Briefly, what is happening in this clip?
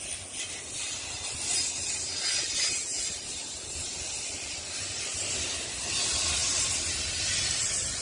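Double-stack intermodal well cars rolling past, with a steady rumble and hiss of steel wheels on the rails.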